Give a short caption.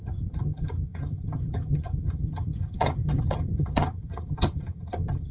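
Hands working under a pickup's dashboard among plastic interior trim and wiring.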